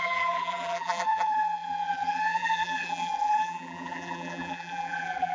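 Fire ladder truck siren wailing, its pitch falling slowly with a brief rise about halfway through.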